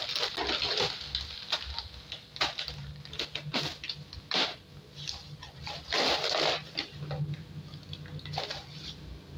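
Plastic grocery bags rustling and crinkling as items are pulled out of them, with a few light knocks of packages set down on a tiled floor.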